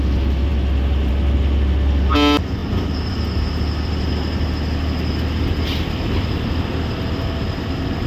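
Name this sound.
bus horn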